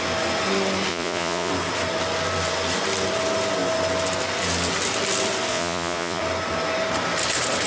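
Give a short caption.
Shark upright vacuum cleaner running steadily while it is pushed back and forth over a shag rug. Its motor hum wavers in tone, with a few brief rattles along the way.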